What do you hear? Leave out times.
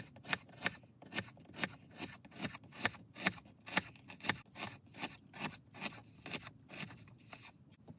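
Kitchen knife slicing an onion on a wooden cutting board.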